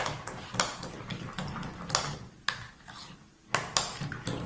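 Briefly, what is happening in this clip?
A spoon stirring a thick mix of hung curd and cream cheese in a glass bowl, clinking and scraping against the glass in irregular taps with brief pauses.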